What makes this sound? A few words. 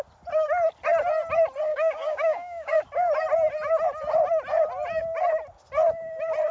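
dog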